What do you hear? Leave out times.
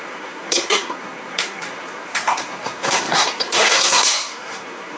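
Toshiba microwave oven running with a steady hum, over many sharp, irregular clinks and knocks.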